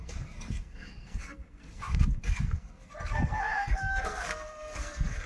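A rooster crowing once, a stepped call of about two seconds starting about three seconds in, its pitch dropping toward the end. Low rumbles and thumps sound earlier.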